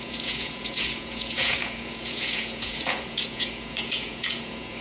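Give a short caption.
Plastic meat-shredder claws tearing through cooked pulled pork and scraping an aluminium foil pan: faint wet crackling with scattered short clicks and scrapes.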